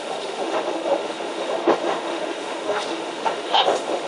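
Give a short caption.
ADL class diesel multiple unit running along the track, heard from the driver's cab.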